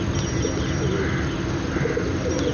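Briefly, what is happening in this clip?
Doves cooing in short repeated phrases, with small birds chirping quickly and higher up, over a steady low background hum.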